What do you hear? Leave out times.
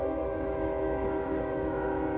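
Freight locomotive's multi-chime air horn sounding a chord.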